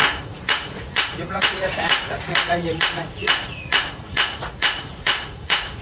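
Hand hammer forging a red-hot steel chisel blade on a steel post anvil: sharp, evenly spaced blows, about two a second.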